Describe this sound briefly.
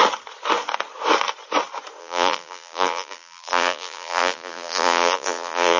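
Chewing of dry, crunchy block ice coated in matcha and milk powder.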